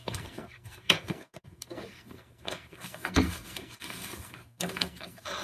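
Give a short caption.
Handling noise from a phone being moved about: scattered light knocks and rustling.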